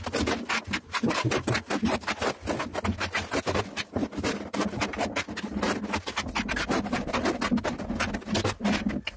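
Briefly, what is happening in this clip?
Steel trowel spreading tile adhesive across a concrete ceiling and scooping it off a hand-held board: a dense, irregular run of short scrapes and clicks.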